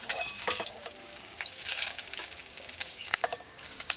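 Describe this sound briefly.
Steel spatula clinking and scraping against a metal kadai and a steel plate as fried duck eggs are lifted out of hot mustard oil, over a faint sizzle of frying.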